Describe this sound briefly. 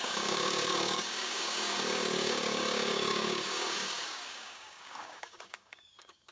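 Electric jigsaw cutting through a 2x6 board, finishing a notch cut. It runs in three bursts with short pauses between.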